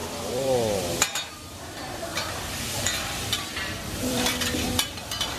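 Food sizzling on a teppanyaki griddle while metal spatulas scrape and clack against the steel plate, tossing mushrooms. For about the first second a wavering pitched tone sounds over it.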